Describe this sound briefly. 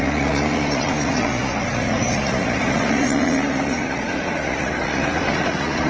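Heavy diesel engine running with a steady hum.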